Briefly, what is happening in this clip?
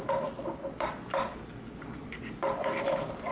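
Light clicks and taps of small plastic drone camera parts being handled by hand as a cable is fed through the housing, coming irregularly.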